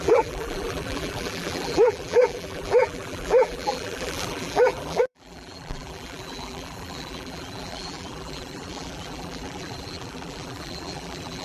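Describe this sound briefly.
Bhotia (Himalayan sheepdog) dogs alarm-barking at a leopard near the fence, in quick runs of two to four barks.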